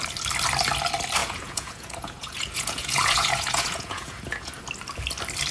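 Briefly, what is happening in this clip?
Wet raw wool locks squeezed out by hand over a jug of soapy wash water: water dripping and trickling back into the jug in a few faint swells.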